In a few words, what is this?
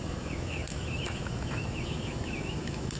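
revolver loading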